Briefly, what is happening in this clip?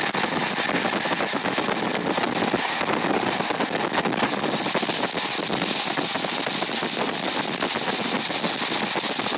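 A moving train heard from aboard: a loud, steady rushing and rumbling running noise with a dense crackle throughout.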